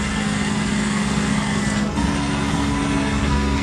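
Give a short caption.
A truck engine running steadily as a tow truck.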